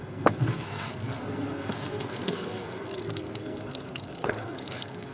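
Food frying and sizzling on a hot surface, with dense crackling throughout and a sharp utensil knock about half a second in.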